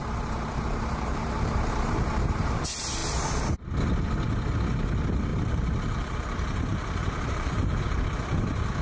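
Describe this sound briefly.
Fire truck's diesel engine idling steadily, with a few short hisses of air like air-brake releases.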